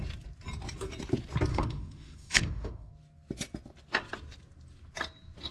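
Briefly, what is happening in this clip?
Irregular metallic clicks, clinks and knocks as new brake pads and their steel shims and clips are handled and seated in a car's front brake caliper bracket.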